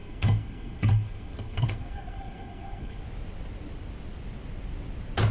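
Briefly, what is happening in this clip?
Keystrokes on a computer keyboard.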